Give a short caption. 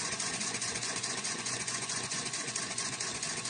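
Chinese V2 flame-licker (vacuum) model engine running fast, a rapid, even stream of pops and mechanical clatter from its two cylinders and valve gear.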